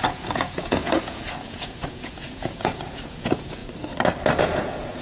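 Spatula scraping and knocking against a metal camping pan of scrambled eggs, in scattered light clicks, with a quick run of sharper taps about four seconds in.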